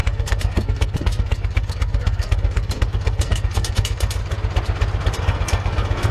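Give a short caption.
International 574 tractor engine running steadily, heard from beside its vertical exhaust stack with the rain cap flap lifted: a rapid, even train of exhaust pulses with a clattery edge.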